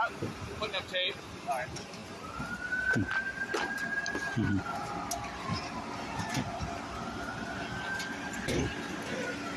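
Emergency vehicle siren in a slow wail, rising and falling twice. A sharp knock near the end is the loudest sound, with a smaller click in the middle.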